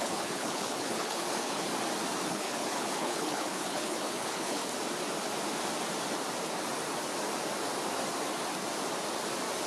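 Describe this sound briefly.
Artificial indoor rain from the Rain Room's ceiling grid of nozzles, falling in a dense sheet onto the floor: a steady, even hiss of water.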